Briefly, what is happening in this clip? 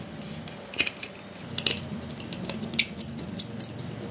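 Small plastic clicks and taps of a coreless motor being fitted into a 3D-printed plastic boat hull and its mount worked with a small screwdriver.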